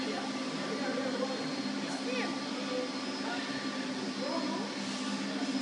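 Steady drone of electric woodworking machinery in an olive wood carving workshop: a low hum with a faint high whine, under a haze of motor and air noise.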